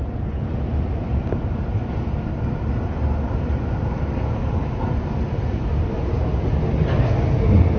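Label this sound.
metro train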